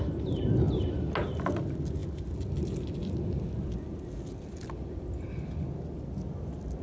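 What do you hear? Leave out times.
A kitchen knife slicing through an onion onto a plastic cutting board.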